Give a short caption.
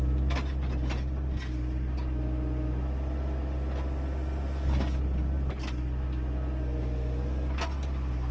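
Excavator's diesel engine running steadily under changing load, with a hydraulic whine that drifts up and down.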